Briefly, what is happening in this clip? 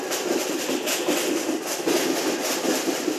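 Loud, steady din of a dense festival crowd, thick with quick percussive beats.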